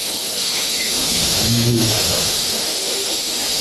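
Rattlesnakes rattling: a continuous high, hissing buzz that holds steady without a break.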